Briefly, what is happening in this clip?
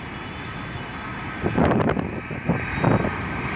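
Boeing 757-300 jet airliner on landing approach passing low overhead.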